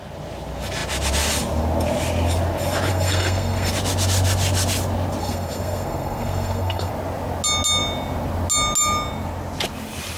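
Gloved hands rubbing and working through gritty material in a plastic bucket, a grainy scraping over a low steady hum. Near the end come two sharp metallic rings about a second apart.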